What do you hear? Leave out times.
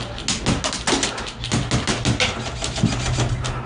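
Airsoft fire: rapid, irregular sharp clicks and cracks of guns firing and BBs striking around a wooden fort.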